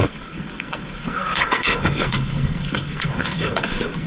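Eating noises: chewing with scattered sharp clicks and taps of a spoon against a dish, the clicks bunched in the middle of the stretch.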